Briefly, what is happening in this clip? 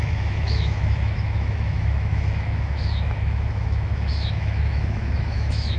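Birds calling over a steady low rumble.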